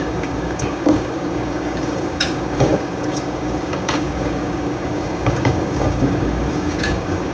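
Sparse sharp clicks and light taps from desoldering and working loose a TDA2050 amplifier chip on a circuit board, the loudest click just after the start, over a steady low hum.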